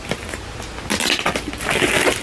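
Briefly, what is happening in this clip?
Clear plastic film being crinkled and peeled off a cardboard laptop box, in irregular rustling bursts with a few sharp taps as the box is handled.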